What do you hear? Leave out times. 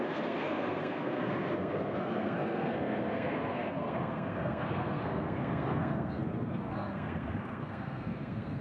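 Formation fly-past of a four-engine turboprop KC-130 Hercules tanker with two jet fighters.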